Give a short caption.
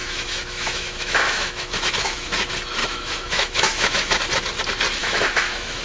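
Cloth rag rubbing and wiping the bare metal nose of an AC compressor where its pulley has been removed, in irregular scratchy strokes, clearing off corrosion and sanding grit.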